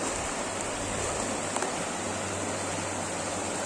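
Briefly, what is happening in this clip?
A river flowing: a steady rush of water.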